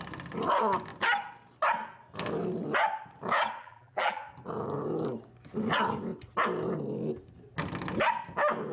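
Sheepadoodle puppy barking over and over, one or two barks a second, with growling in between as it attacks a spring doorstop.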